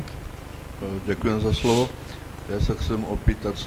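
Brief indistinct talking, not clear enough for the transcript, in short bursts over a steady low electrical hum.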